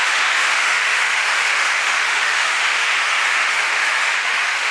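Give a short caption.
Audience applauding.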